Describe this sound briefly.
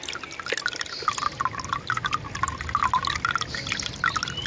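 A thin stream of water pouring off a rusty metal ledge into a shallow pool, a continuous patter of small splashes and trickling.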